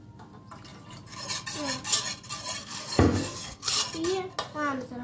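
Wire whisk stirring thinned strained yogurt in a steel pot, clinking and scraping against the metal sides, with one louder knock about three seconds in.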